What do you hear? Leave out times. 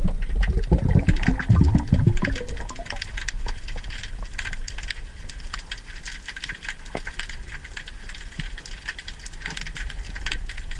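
Underwater ambience heard through a diving camera: a steady crackle of fine clicks over a hiss, with several louder, low rushes of moving water.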